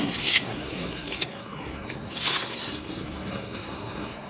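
Night insects trilling steadily in a high thin tone, with a few faint crunches of kale chips being chewed.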